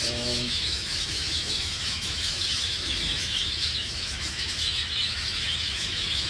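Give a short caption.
A flock of budgerigars chattering and chirping together without pause, a steady high-pitched twittering with no single call standing out.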